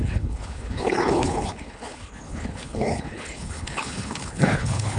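Dalmatians, a mother and her puppies, growling and barking in short bouts as they play-fight. These are play noises, not a warning.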